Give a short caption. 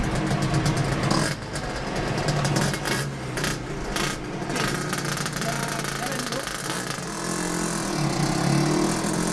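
Yamaha RXZ's single-cylinder two-stroke engine with an open exhaust, running loud and being revved.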